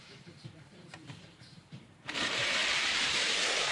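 Die-cast Hot Wheels cars released from the start gate and rolling down a plastic track: a sudden, loud, even rattling rush that sets in a little over two seconds in.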